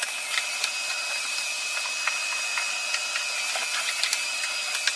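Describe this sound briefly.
Vacuum cleaner running with a steady high whine over its rushing air, its hose sucking dust and debris out of the bottom of a wooden radio cabinet, with many small clicks as bits rattle up the hose.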